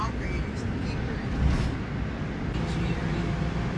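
Steady low road rumble and tyre hiss inside a moving taxi, heard from the back seat.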